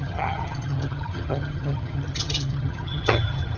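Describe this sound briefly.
Wet mouth sounds of a toothbrush working a mouthful of toothpaste foam on the tongue: scattered short wet clicks and squelches over a low steady hum.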